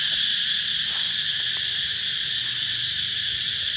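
Cicadas singing: a loud, steady, unbroken high-pitched buzz.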